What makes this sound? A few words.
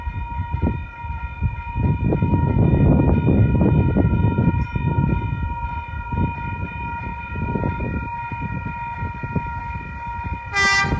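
train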